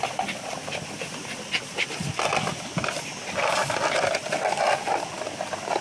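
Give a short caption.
Shih Tzu dog whining in short, irregular sounds.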